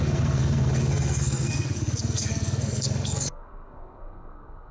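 A motor vehicle's engine running steadily with a low hum, with a few short, high squeaks over it; both cut off suddenly about three and a half seconds in, leaving only a faint background.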